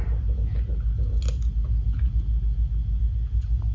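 Two people tasting soup from spoons: faint sipping and chewing, with a light spoon click about one and a half seconds in, over a steady low room hum.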